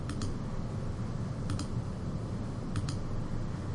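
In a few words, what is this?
computer mouse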